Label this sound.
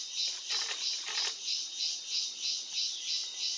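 animal chorus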